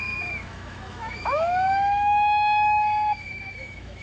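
A handheld megaphone's siren: a quick rising wail that holds one pitch for about two seconds and cuts off suddenly. Shorter, high steady whistle-like tones sound around it.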